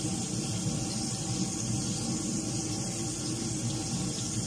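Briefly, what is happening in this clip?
Pieces of octopus sizzling steadily in hot oil in a frying pan, with a few sharp clicks of a utensil against the pan.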